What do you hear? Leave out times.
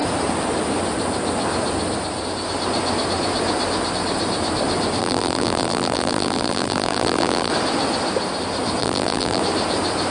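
Strawberry poison dart frog calling.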